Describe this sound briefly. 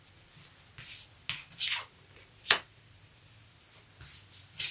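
Tarot cards being drawn from the deck and laid down on a cloth-covered table: a handful of faint slides and light taps at uneven intervals.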